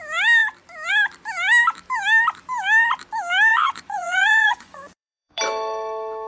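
A fluffy white puppy whining in a quick run of high yelps, about two a second, each dipping and then rising in pitch. The calls stop about five seconds in, and bell-like chime tones start near the end.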